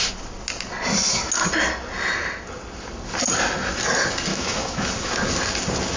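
Hard, uneven breathing in short hissing breaths, mixed with rustling and a few small sharp clicks.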